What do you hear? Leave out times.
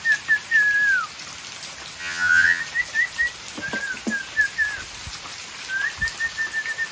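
Whistling: short, clear whistled notes in quick runs of three to six, some falling and some rising in pitch, repeated with brief pauses throughout. A couple of faint low knocks sound under it.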